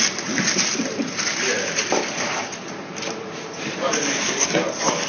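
Plastic and bubble-wrap packing crinkling and rustling as hands dig through it, with many small sharp clicks.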